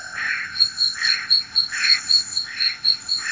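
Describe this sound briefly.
Night chorus of crickets and other insects.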